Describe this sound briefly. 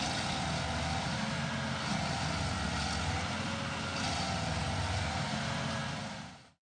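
A large engine running steadily under load.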